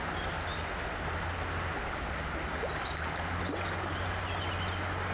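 River water running over a shallow riffle, a steady rushing hiss, with faint bird chirps. About three and four seconds in come two brief sharp sounds, the second the loudest; they fit a splash at the surface near the bank.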